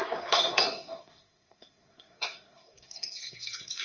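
Glass clinking and knocking in the first second. After a pause, kombucha starts pouring from a glass bottle into a glass measuring jug about three seconds in, a faint steady trickle.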